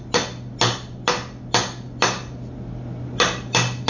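Small steel sledge hammer striking the end of a wooden axe handle eight times, about two blows a second with a short pause after the fifth, driving the axe head down for its final seat. The blows change pitch once the head stops advancing, the sign that it is fully seated.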